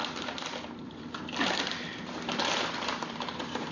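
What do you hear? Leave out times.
A plastic bag of pork rinds crinkling as it is picked up and handled, with crisp crunching as the rinds are taken out and bitten.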